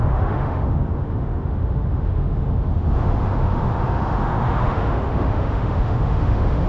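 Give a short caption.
Car driving: a steady low rumble of engine and road noise.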